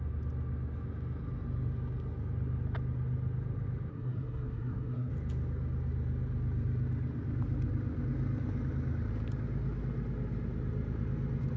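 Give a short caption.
Diesel locomotive engine running steadily, slowly growing louder.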